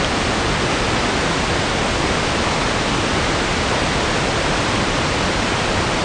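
Steady, even hiss of loud noise like static or rushing air, starting suddenly and holding level throughout.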